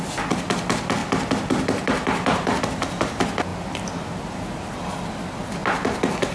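Makeup puff dabbing foundation, a run of quick soft taps about six a second for three seconds, then a shorter run of taps near the end.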